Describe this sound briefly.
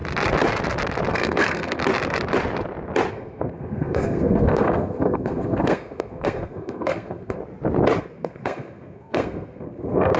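Beware of Dog 49-shot firework cake firing shot after shot.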